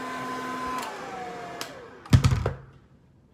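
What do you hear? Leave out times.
Handheld hair dryer blowing with a steady whine.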